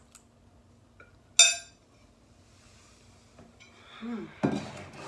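A metal fork clinking against a ceramic plate: a few light taps, then one sharp ringing clink about one and a half seconds in. Near the end a short hum from the voice and a burst of rustling movement.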